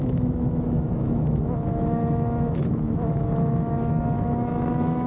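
Motorcycle engine running steadily while riding, with wind and road rumble. The engine note shifts slightly about one and a half seconds in, then climbs slowly.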